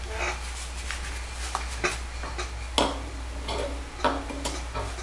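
Scattered soft rustles and small clicks of hands at work: cloth-and-leather work gloves being pulled on and a short PVC pipe touched on the tabletop, with a low steady hum underneath.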